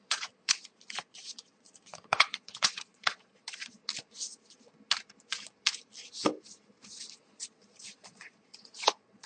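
A deck of tarot cards being shuffled by hand, with the cards slapping and sliding against each other in quick, irregular taps.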